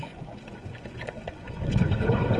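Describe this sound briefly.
Scuba diver's breathing through a regulator, heard underwater.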